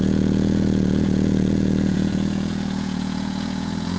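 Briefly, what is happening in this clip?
2002 Yamaha R1's 998 cc inline-four engine through a high-mount MIG aftermarket exhaust, running and being revved.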